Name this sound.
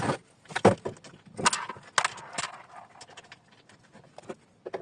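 electric screwdriver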